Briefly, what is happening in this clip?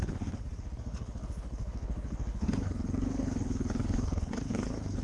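2014 Suzuki DR650SE's single-cylinder four-stroke engine running through an FMF Powerbomb header and FMF exhaust under way on the road, the engine note rising and falling as the rider opens and closes the throttle. Wind noise rumbles on the microphone underneath.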